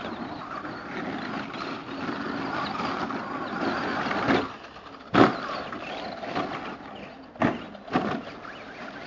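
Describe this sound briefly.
Electric RC short-course truck (Team Associated SC10 with a brushed Kyosho Le Mans 240ST motor) running on a dirt track, its motor and drivetrain swelling and fading with the throttle. There are a few sharp knocks along the way.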